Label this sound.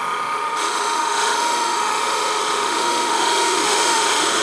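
wood lathe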